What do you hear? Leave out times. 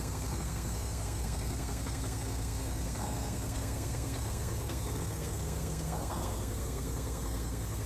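Heavy diesel engine idling steadily, with a low hum that comes and goes several times.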